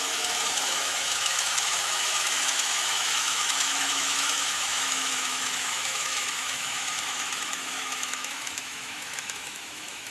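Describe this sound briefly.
N-gauge model electric train running on the layout's track: a rattling rush of wheels on rails with a faint motor whine.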